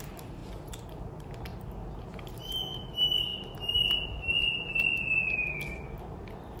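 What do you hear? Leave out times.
Baby monkey being spoon-fed porridge, with faint smacking clicks of eating throughout.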